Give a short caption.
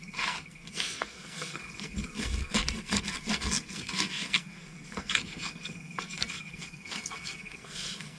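A person eating lamb chops and rice: chewing with irregular clicks and scrapes of cutlery and dish. A faint steady high whine runs underneath.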